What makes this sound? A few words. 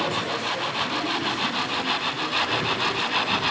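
model train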